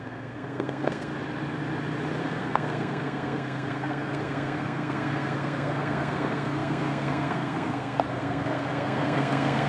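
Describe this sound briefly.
2005 Jeep Wrangler Rubicon's 4.0-litre straight-six engine running at low revs as it crawls down a rocky dirt trail.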